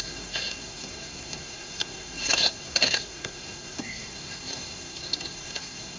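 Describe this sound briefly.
Gritty scraping and crunching of sandy soil and gravel being dug and sifted by hand.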